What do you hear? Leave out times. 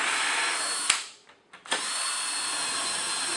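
Cordless drill turning a Blum Ecodrill jig, its 35 mm cup bit and two 8 mm bits boring a hinge hole into plywood.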